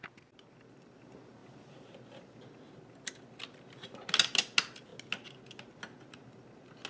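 Scattered small clicks and ticks of a metal latch tool working among the needles of a 3D-printed plastic circular sock knitting machine, with a quick cluster of clicks a little past halfway.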